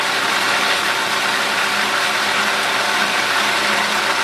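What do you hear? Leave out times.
Cuisinart food processor motor running steadily at full speed, a constant whirring hum, as it emulsifies eggs and oil into an aioli.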